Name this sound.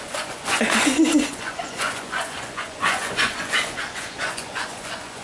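dog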